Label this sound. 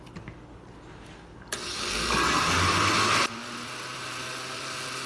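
blender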